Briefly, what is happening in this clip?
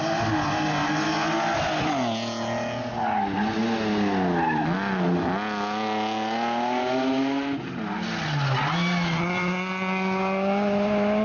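Rally cars passing one after another at racing speed, their engines revving hard. The engine notes climb and drop again and again as they change gear, lift off and accelerate away.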